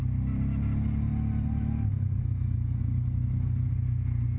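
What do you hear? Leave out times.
ATV engine running as the quad is ridden along a rough dirt trail, its engine note shifting with the throttle.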